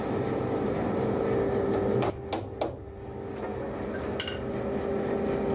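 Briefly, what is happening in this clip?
Hammer tapping small nails to tack thin wooden battens onto a boat's building moulds, in several short bursts of taps. A steady machine hum runs underneath.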